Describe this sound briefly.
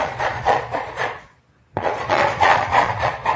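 Kitchen knife drawn through rolled-out chapati dough and scraping along the countertop, in about six long strokes with short pauses between them as the dough is cut into strips.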